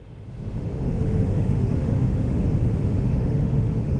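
Airbus A400M's four turboprop engines on a low landing approach: a steady low rumble that swells over the first second and then holds.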